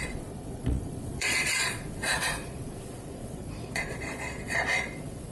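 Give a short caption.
Kitchen knife sawing through a bread sandwich on a plate, in several short strokes with pauses between.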